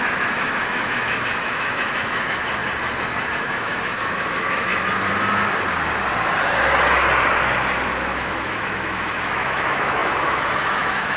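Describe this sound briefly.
Passenger coaches of a train hauled by the 141R-class 2-8-2 steam locomotive 141R 1244 rolling past, their wheels clattering over rail joints and pointwork.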